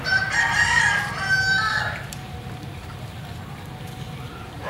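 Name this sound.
rooster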